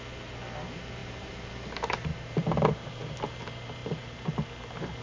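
Room tone picked up by a camcorder's built-in microphone: a steady low hum with scattered soft clicks and taps at irregular intervals, the loudest a little before the middle.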